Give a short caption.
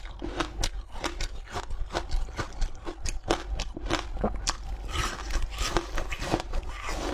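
A person biting and chewing a thin sheet of frozen ice: a dense, almost unbroken stream of sharp crunches and cracks as the ice breaks between the teeth.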